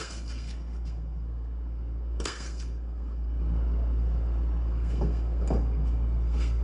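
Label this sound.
staple gun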